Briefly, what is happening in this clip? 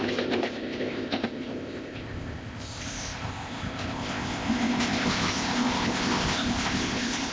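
HO-scale model freight train rolling along the track, its wheels making a rapid clickety-clack over the rail joints.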